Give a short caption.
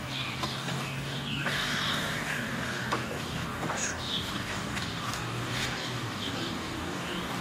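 A dead branch rustling and knocking as an Airedale terrier leaps and tugs at it with her teeth.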